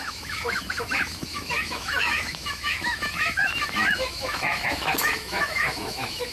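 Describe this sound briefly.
Muscovy ducklings and goslings peeping in many short, high chirps, with a few lower honking calls from young domestic geese.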